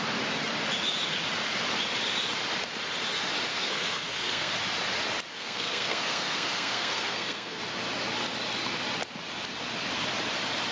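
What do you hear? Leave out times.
HO scale model freight trains running on track: a steady rushing rattle of small metal wheels rolling on the rails.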